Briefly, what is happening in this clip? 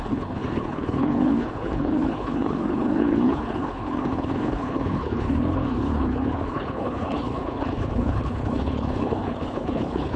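Dirt bike engine running under load, rising and falling in pitch as the throttle is opened and closed.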